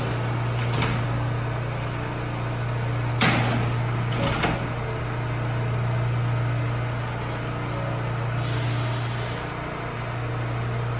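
Subway train standing at the platform with a steady low hum as its doors close: a faint knock about a second in, then two sharper door thuds about a second apart a few seconds later.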